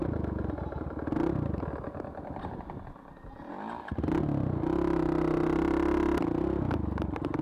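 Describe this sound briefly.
Trail motorcycle engine running steadily under throttle.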